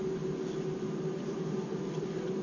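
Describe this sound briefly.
Steady hum inside the cabin of a Seibu 001 series Laview train standing at a platform, from its air conditioning and on-board equipment, holding one constant tone. A few faint low rumbles come and go.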